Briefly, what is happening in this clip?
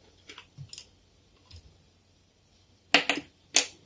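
Tombow coloured pencils clicking against each other and the desk as pencils are picked up and put down.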